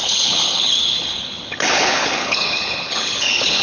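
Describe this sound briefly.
Badminton rally in a large, echoing hall.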